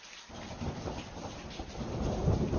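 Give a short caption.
Steady rain hiss.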